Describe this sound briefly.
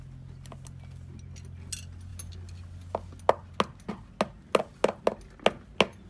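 Farrier's hammer tapping at a horse's hoof.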